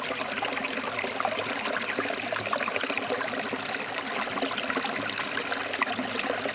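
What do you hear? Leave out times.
A small stream trickling and splashing in little cascades over rocks into a shallow pool, a steady, even water sound.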